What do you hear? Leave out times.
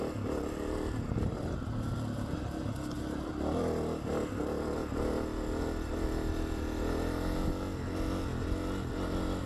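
Honda CRF250F dirt bike's single-cylinder four-stroke engine running under way, its pitch rising and falling as the throttle opens and closes, picked up by a camera mounted under the rider's helmet visor.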